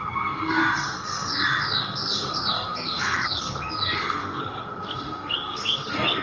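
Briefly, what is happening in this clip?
Several birds chirping and calling.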